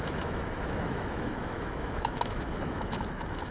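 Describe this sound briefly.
Electric bike riding along a paved path, heard from a camera mounted on the bike: a steady rushing of wind and tyre noise.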